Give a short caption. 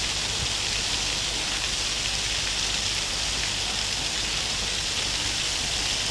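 Small artificial waterfall pouring off a rock feature into a pond, a steady splashing hiss.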